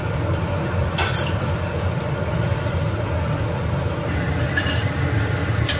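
Tempe cubes frying in hot oil in a steel wok: a steady sizzle over a steady low rumble. A sharp click about half a second in, and a spatula clinking against the wok near the end.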